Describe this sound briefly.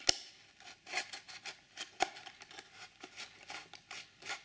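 Cardboard blister card and clear plastic blister of a toy car package being handled and picked at by fingers: dense crinkling, scratching and clicking of plastic against card.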